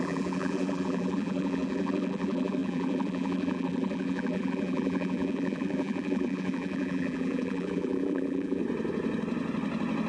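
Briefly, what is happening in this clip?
Several vintage tractor engines running as a procession of tractors drives out onto the road towards the listener, growing a little louder as they come closer.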